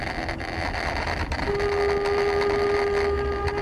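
Car horn giving one long steady blast that starts about one and a half seconds in, heard inside a car over low engine and road rumble.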